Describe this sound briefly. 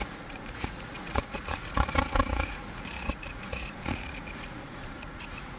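Non-woven D-cut bag making machine running.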